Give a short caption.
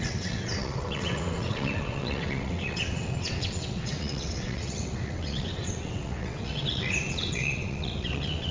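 Small songbirds chirping and calling in quick, overlapping high notes, over a steady low rumble of background noise.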